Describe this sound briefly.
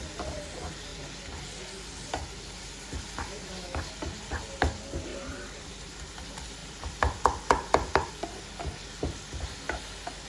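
Wooden spoon stirring and scraping a ground-meat mixture with onions, peppers and mushrooms in a non-stick frying pan, over a steady sizzle.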